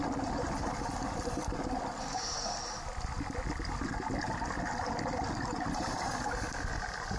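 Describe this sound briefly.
Scuba regulator breathing heard underwater.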